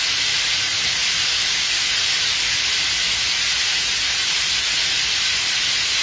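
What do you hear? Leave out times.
Prawns frying in pans on a gas stove, giving a steady sizzle.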